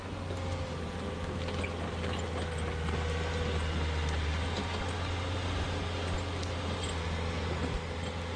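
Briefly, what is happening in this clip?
PC40 mini excavator's diesel engine running steadily as it works, with a few knocks.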